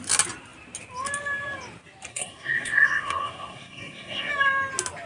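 A cat meowing repeatedly: about three drawn-out meows, each falling in pitch, with a few sharp clicks in between.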